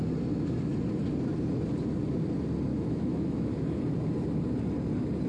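Steady low rumble of jet engines and rushing air heard inside an airliner cabin as the plane climbs after takeoff.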